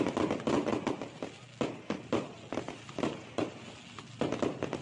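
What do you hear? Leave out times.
Fireworks bursting overhead in a continuous barrage of sharp bangs and crackles, fired in rapid irregular volleys.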